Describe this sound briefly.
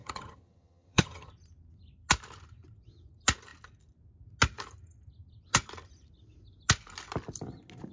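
Hammer blows smashing the black plastic receiver of an X10 wireless camera kit on concrete.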